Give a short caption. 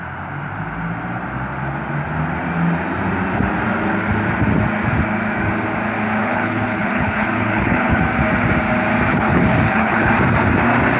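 A coach bus's diesel engine running as the bus drives up toward the listener and draws close, growing steadily louder.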